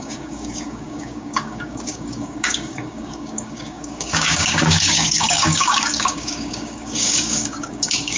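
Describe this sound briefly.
Wet handling of a whole fish being cleaned over a basin of water: dripping and splashing with many short clicks and scrapes.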